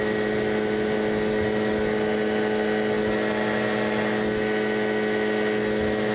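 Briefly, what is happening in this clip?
Ultralight trike's engine and propeller running steadily in flight.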